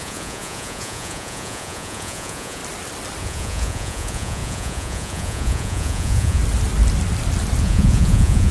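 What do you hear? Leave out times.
Steady hiss of monsoon rain falling, with fine crackles of drops.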